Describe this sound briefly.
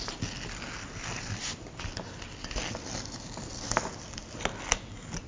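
Thin PVC strip being slowly peeled away along its score line from a fabric-laminated lampshade panel: faint crackling and tearing with scattered small clicks, as the plastic parts from the fabric edge a little at a time.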